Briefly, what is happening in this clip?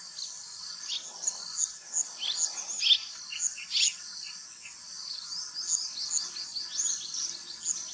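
Busy chorus of small birds chirping: many short, high notes, often in quick runs, with no let-up.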